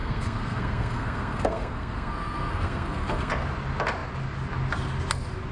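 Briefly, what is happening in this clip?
Diesel semi-truck engines idling at a fuel island: a steady low drone, with a few light clicks scattered through it.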